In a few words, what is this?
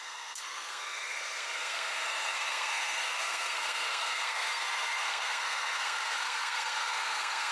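heat gun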